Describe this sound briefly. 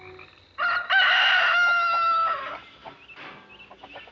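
Frogs trilling steadily.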